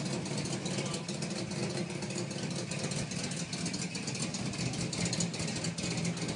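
LS V8 engine in a Chevrolet Caprice box-body idling steadily: a low, even hum with a fast ticking over it. The car has an exhaust leak, which the owner says makes it run a little loud.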